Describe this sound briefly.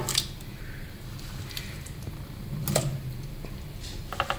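Slices of guava being dropped by hand into a metal saucepan with a little water, making a few faint, irregular clicks and taps.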